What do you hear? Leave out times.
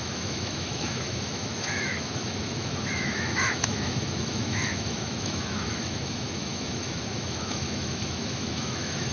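Crows cawing now and then, in short scattered calls, over a steady background hiss, with a few sharp clicks.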